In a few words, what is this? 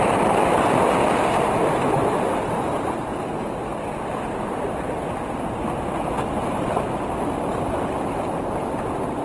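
waves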